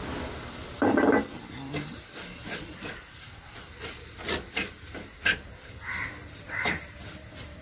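A spoon stirring and scraping in a pan as grated coconut is sautéed into the spice masala. There is a loud clatter about a second in, then scattered knocks and scrapes.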